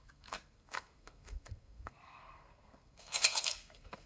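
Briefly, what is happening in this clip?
Plastic slime packaging being handled and unwrapped: crinkling and tearing of clear plastic film, with clicks and taps of the plastic containers. It comes in irregular bursts separated by short quiet pauses.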